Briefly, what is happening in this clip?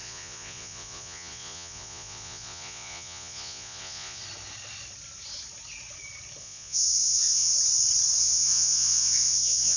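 Outdoor ambience of a steady high-pitched insect drone with scattered short rising bird chirps, and a few light knocks as concrete ring moulds are handled.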